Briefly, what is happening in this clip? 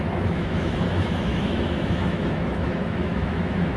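Steady running noise of a moving train heard from inside an InterCity passenger coach: wheels rolling on the rails, with a constant low hum and no breaks.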